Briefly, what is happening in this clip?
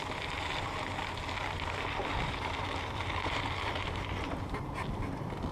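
Bicycle rolling along a paved trail, picked up by a handlebar-mounted camera: a steady hiss of tyres and air with small knocks and rattles from the bike over bumps.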